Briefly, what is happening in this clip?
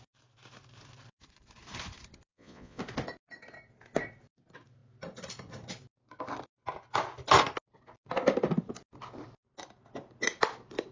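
Hands handling kitchen things on a countertop.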